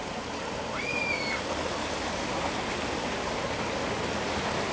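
Cars driving slowly through deep floodwater on a road, their tyres churning and splashing the water in a steady rush, with engines running underneath. About a second in, a brief high-pitched tone sounds for about half a second.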